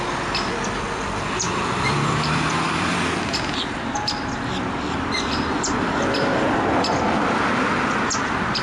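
Steady road-traffic noise with birds chirping briefly now and then.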